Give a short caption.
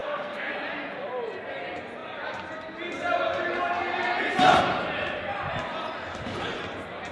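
Rubber dodgeballs bouncing and being set down on a hardwood gym floor, echoing in a large hall.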